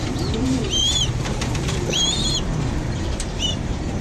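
Racing pigeons cooing, with a flutter of wings and two short high chirps about one and two seconds in, over a steady low rumble.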